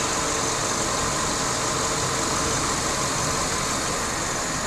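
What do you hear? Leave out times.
Citroën C5 (first-generation facelift) 2.0 engine idling steadily, heard from outside at the front grille, with an even hum and hiss and no change in speed.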